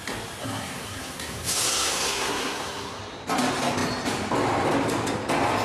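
Full-automatic servo blow molding machine for 5 L and 10 L bottles running through its cycle. About two seconds in there is a sudden loud hiss of air that fades over a second or so. From about halfway come several more sharp air blasts and clacks of the machine's pneumatic moving parts, over a faint steady hum.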